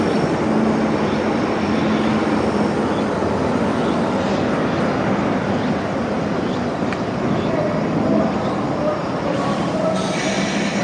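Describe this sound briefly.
JR 201 series green electric commuter train pulling slowly into the station, its running noise steady throughout.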